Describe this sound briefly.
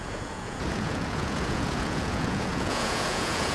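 An FMS Ju-87 Stuka RC plane's electric motor and propeller whining over heavy wind rush on the onboard camera's microphone.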